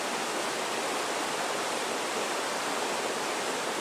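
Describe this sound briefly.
Fast river rapids rushing steadily over boulders, an unbroken wash of whitewater.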